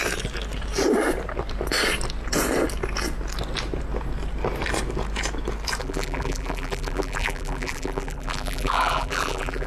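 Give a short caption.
Close-miked biting and chewing of braised pig ear and trotter skin, with many short crisp clicks of teeth and mouth and a few louder chewing bouts.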